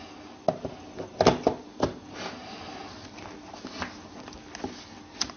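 Handling noise from a camera rig with a metal battery adapter plate being picked up and moved: about half a dozen light knocks and clicks at uneven intervals, over a faint steady hum.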